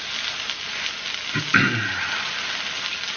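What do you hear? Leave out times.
Melted mozzarella cheese and chips sizzling steadily on a hot electric griddle.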